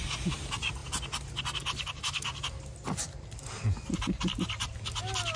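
Small long-haired chihuahua panting rapidly, with a sharp click about two and a half seconds in.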